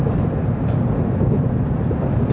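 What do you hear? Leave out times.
Steady low rumble of an N700 series Shinkansen running along the line, heard from inside the passenger car: wheels on rail and the car's running noise, with a few faint clicks.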